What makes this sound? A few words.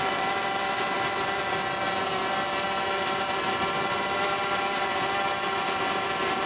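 drone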